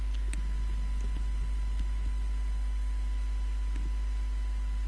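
Steady low electrical hum, like mains hum in the recording, with a few thin steady tones above it. A few faint light ticks come in the first half.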